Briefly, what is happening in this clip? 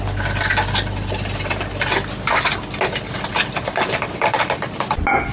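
A trowel scraping and tapping through wet cement mortar.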